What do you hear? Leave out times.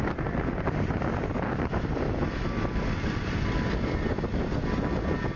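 Steady traffic and road noise heard while moving along a city avenue, with wind rumbling on the microphone.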